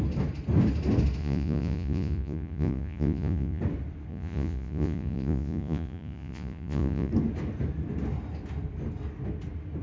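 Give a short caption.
Class 385 electric multiple unit running, heard from inside the vestibule: a steady low rumble from the wheels and running gear, with frequent clicks and knocks over the track and faint motor tones.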